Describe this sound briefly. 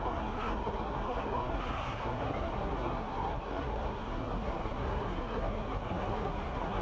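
Microlight trike in level flight: its engine and pusher propeller run steadily under heavy wind rush on the wing-mounted camera's microphone.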